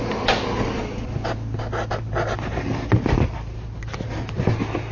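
Pen writing on a paper sheet, with faint scratching, a few small clicks and taps, and a low steady hum underneath.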